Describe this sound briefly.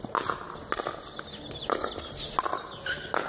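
Pickleball rally: sharp pocks of paddles hitting the hollow plastic ball, a few spaced hits early.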